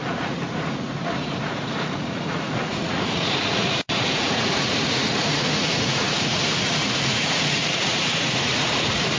carwash, autowäsche, petrolstation
Berlin, Germany, 2 March, 08:55